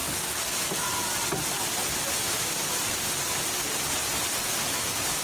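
Fountain jets spraying and splashing into a pool, a steady rushing of falling water, with a few light ticks in the first two seconds.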